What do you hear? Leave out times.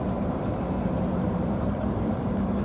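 Steady low engine drone with a wavering hum throughout.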